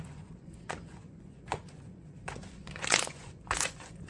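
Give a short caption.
Thick white slime being stretched, folded and pressed by hand, giving irregular sharp crackling pops, sometimes single and sometimes in quick clusters, with quieter spells between.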